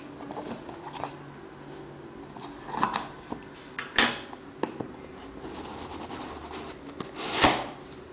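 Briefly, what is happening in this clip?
A cardboard box being handled and opened: plastic wrap and packing tape rustling, with scattered taps, clicks and scrapes of cardboard.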